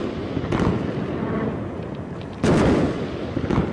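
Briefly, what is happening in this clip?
Heron Cake 456, a 178-shot firework cake of up to 30 mm calibre, firing.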